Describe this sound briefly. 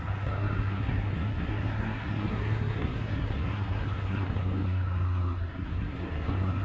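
ATV engine running continuously under way, its low hum shifting in pitch with the throttle.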